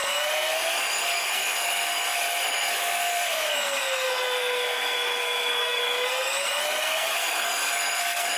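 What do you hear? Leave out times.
QOUTOO cordless stick vacuum's motor running with a steady high whine.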